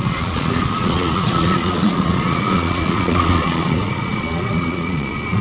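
Scalextric slot cars running along the track straight, their small electric motors giving a steady high whine over a rushing noise that grows louder in the middle as the cars pass.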